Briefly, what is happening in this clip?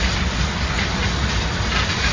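Steady low rumble of a ferry's engines running at the dock, with a few light metallic rattles, such as chains on the hoists lowering the dock ramp.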